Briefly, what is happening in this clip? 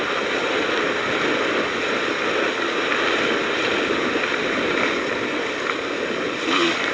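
Enduro quad riding along a dirt track, its engine and the rush of wind and rough ground blended into one steady muffled rushing noise, with a few brief knocks.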